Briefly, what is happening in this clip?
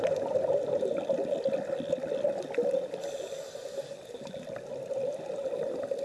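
Underwater bubbling and muffled rushing from divers' scuba regulators as exhaled air bubbles up.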